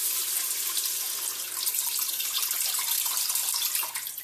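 Water poured into the Instant Pot's inner pot onto the sautéed onions, garlic and ginger, a steady splashing pour that stops near the end; this deglazes the pot bottom.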